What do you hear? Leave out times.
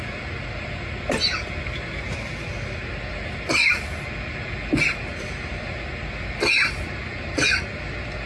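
A person coughing repeatedly after inhaling bong smoke.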